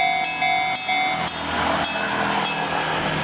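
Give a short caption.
Enoden electric train passing at a level crossing.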